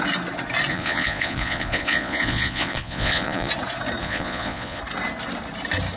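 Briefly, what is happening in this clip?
Economy 5 hp single-cylinder hit-and-miss engine running.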